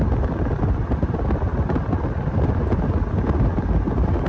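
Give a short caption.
Hampton Bay Cameron II Plus ceiling fan with a 188mm spinner motor running at speed, heard from close under the motor: a loud, steady rush of air from the spinning blades buffeting the microphone, with a faint motor hum.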